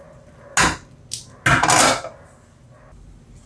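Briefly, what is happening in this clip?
Steel pressure cooker lid being twisted loose and lifted off the pot: a series of metal clanks and scrapes.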